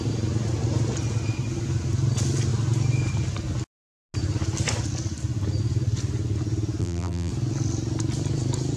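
A motor engine running steadily, a low even hum, which cuts out for about half a second around three and a half seconds in. A few faint short high chirps and ticks sound over it.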